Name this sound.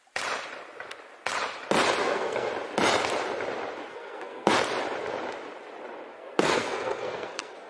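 fireworks cake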